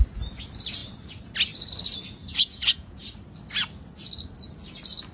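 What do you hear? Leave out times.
Eurasian tree sparrow pecking at sunflower seeds in a clay dish: many quick sharp clicks and taps of beak on seed husks and dish.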